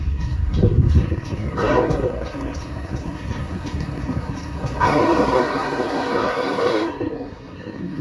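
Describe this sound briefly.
Horn of an approaching Amtrak Acela Express sounding two long blasts, a short one and a final long one.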